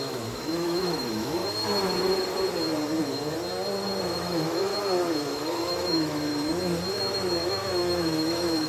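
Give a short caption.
Bagless upright vacuum cleaner running as it is pushed back and forth over carpet.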